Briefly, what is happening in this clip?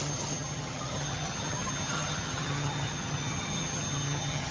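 Steady rumble of busy street traffic.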